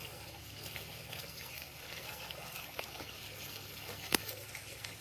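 Swimming-pool water trickling steadily over a low hum, with one sharp click or knock about three-quarters of the way through.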